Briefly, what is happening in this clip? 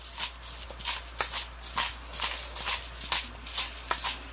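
Salt being added to the vegetables from a grinder or shaker.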